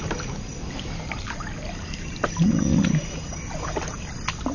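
Light water trickling and dripping, with scattered small knocks and a short low hum about halfway through.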